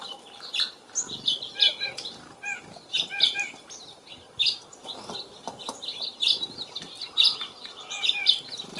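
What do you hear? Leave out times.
Small songbirds chirping almost continuously in short, high twitters, with a few brief fluttering whooshes of wings as birds fly to and from the feeder.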